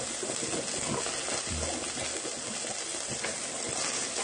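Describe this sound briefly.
Wild boar meat and fat sizzling steadily on a stone grill plate, with scattered crackles.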